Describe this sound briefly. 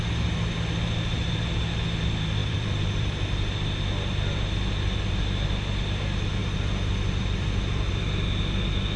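Cabin drone of a Cessna 172SP's four-cylinder Lycoming engine and propeller in flight, heard from inside the cockpit.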